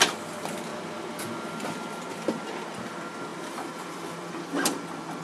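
Handling noises as a sheet of foam board is set into the bed of a laser cutter: a sharp clatter just after the start, then scattered light knocks and scrapes over a faint steady hum.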